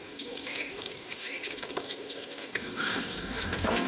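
Scissors snipping through peel-and-stick wallpaper, a series of short irregular crisp cuts mixed with the paper rustling as it is trimmed into a corner.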